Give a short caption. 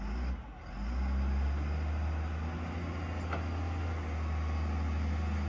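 Caterpillar IT28G wheel loader's diesel engine running.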